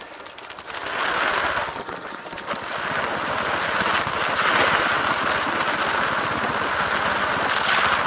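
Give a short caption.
Eight-times fast-forwarded outdoor sound of a loaded hand cart being wheeled over paving, heard as a continuous high-pitched rattling hiss.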